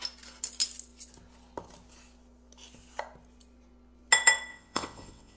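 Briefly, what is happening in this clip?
Metal measuring spoons clinking and scraping against a glass bowl and a baking powder tin as baking powder is spooned out.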